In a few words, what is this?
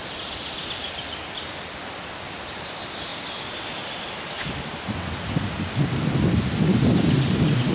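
birds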